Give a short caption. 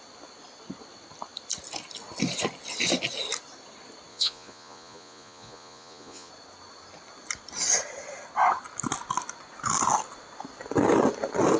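A person chewing and biting a mouthful of rice and food eaten by hand.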